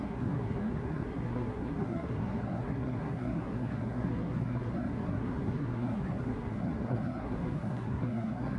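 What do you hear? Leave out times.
Cabin noise inside a 700 Series Shinkansen car slowing into a station: a steady low rumble of the running train.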